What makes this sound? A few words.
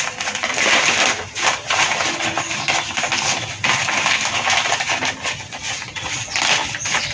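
plastic bag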